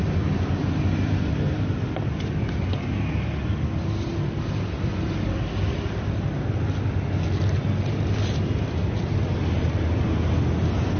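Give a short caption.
Steady low rumble of motor traffic on a busy city road, engine hum running on without a break.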